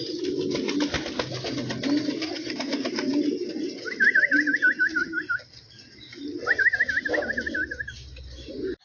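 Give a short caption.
Domestic pigeons cooing, low rolling coos.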